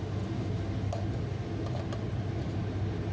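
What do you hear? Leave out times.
Rice grains frying in hot ghee while being stirred in the pan: a steady sizzle.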